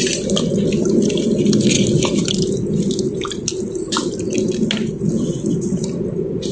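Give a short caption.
Wet mud squelching and sloshing as a bare hand and arm dig and grope deep in a waterlogged mud crab burrow, with many short, irregular wet smacks and clicks.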